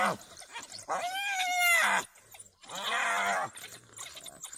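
Three loud, drawn-out squealing calls, each rising and falling in pitch, from animals in a fight between spotted hyenas and African wild dogs.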